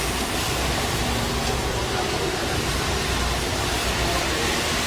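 Busy city street in the rain: a steady wash of traffic on the wet road, with buses passing and the chatter of passers-by.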